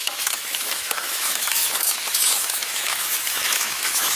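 Ice hockey sticks clacking sharply against the ice and puck at a faceoff drop, several quick knocks in the first second, followed by skate blades scraping and hissing on the ice as the players skate off.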